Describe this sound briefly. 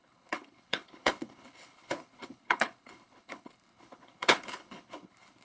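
Clear plastic display-box packaging being handled and pried open by hand. Scattered, irregular clicks and crackles of the stiff plastic.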